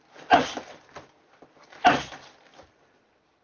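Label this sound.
punching bag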